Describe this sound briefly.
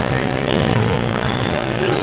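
Voices of people chattering in a gym, with a few basketballs bouncing on the hardwood court.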